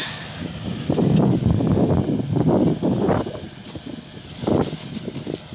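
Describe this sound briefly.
Zetor Major CL 80 farm tractor's diesel engine running steadily under load, pulling a seed drill. It grows louder as the tractor comes close, with rough gusts of wind on the microphone at times.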